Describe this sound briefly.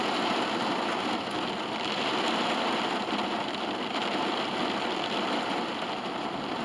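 Heavy rain falling on a car's roof and windows, heard from inside the cabin.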